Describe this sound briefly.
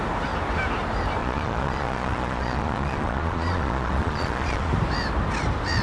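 A flock of gulls calling.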